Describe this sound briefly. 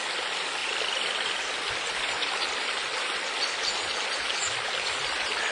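Steady flowing water, like a stream or fountain.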